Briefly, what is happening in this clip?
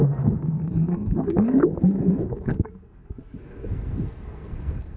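Kayak paddling on open water.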